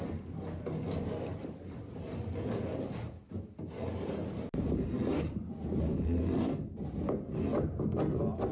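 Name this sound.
drawknife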